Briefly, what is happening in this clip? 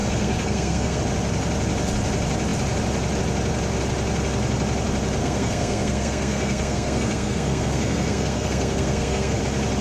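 Cabin sound of a MAN-chassis Alexander Dennis Enviro300 single-deck bus under way: its diesel engine running with a steady drone.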